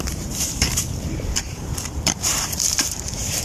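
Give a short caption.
Wild greens being picked by hand into a thin plastic bag: crinkling of the bag and leaves with a dozen or so sharp, irregular snaps and clicks as stems are broken off.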